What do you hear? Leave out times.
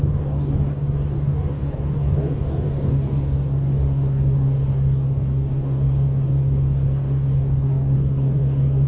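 Steady drone of a Mooney M20J's four-cylinder Lycoming IO-360 engine and propeller, heard inside the cabin, with a constant low hum over a rumble.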